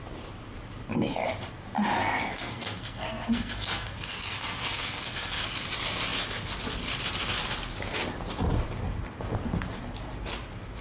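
Rustling as kittens scramble and jump after a swinging feather wand toy on a fleece blanket, with a sharp knock early on and a couple of soft thumps of landings later.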